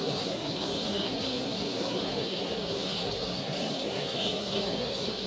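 Many caged canaries chirping and singing at once, a dense steady chorus, over a constant low background din.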